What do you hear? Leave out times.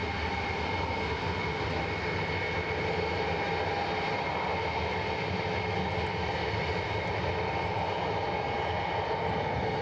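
Ilyushin Il-62M's four rear-mounted Soloviev D-30KU turbofans running at taxi power, a steady jet whine over a low rumble.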